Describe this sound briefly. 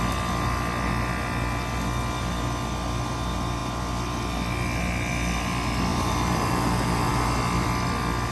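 Goodman 3.5-ton packaged heat pump running in cooling mode: a steady hum from the compressor and condenser fan.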